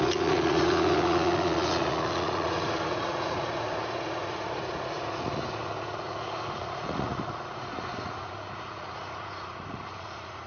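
Diesel engines of a Caterpillar 627B twin-engine wheel tractor-scraper running as it drives away, steadily fading, then cutting off abruptly near the end.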